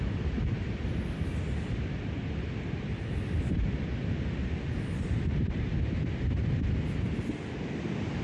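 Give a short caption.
Wind buffeting the microphone in irregular gusts, over a steady hiss of ocean surf breaking on the beach.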